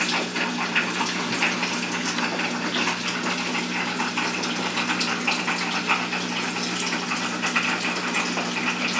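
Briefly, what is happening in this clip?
A steady watery rushing, like running or pumped water, over a constant low hum, with no separate sounds standing out.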